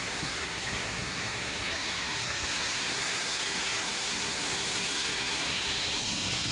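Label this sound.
ocean surf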